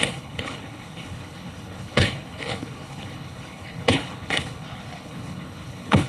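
A digging tool striking the ground in a slow, steady rhythm: four sharp strikes about two seconds apart, with lighter knocks between them, as a hole is dug.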